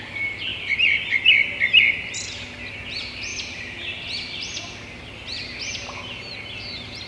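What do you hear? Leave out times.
Small birds chirping and twittering in several bursts of quick, high notes over a faint steady background noise.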